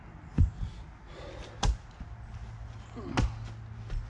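Hatchet chopping into wood: three sharp strikes about a second and a half apart, with a couple of lighter knocks between them.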